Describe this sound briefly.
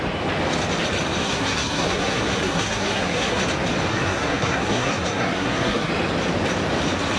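Excavator-mounted road header, a rotary cutting drum on a Komatsu PC228, grinding into rock. The grinding rattle is steady and dense and does not let up.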